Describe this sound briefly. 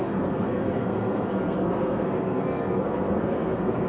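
Dump truck's engine droning steadily with road noise while driving.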